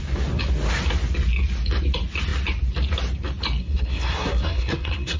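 A person chewing food close to the microphone, with many short, irregular mouth clicks, over a steady low hum.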